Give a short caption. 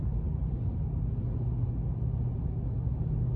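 Steady road noise inside a moving car's cabin on a highway.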